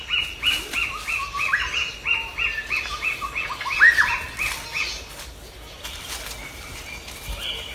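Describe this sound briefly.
Small birds calling.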